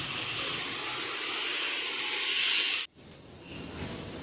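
Steady outdoor background hiss with no distinct event, which cuts off abruptly about three seconds in and gives way to a quieter outdoor ambience.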